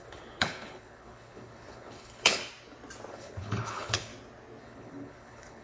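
A few sharp knocks and clunks as a desktop motherboard is shifted about on a work mat and handled with tools. The loudest comes about two and a half seconds in, with a cluster of smaller ones around four seconds.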